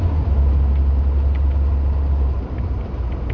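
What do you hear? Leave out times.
Cummins diesel engine of a 2016 International school bus running as the bus drives along, heard from the driver's seat.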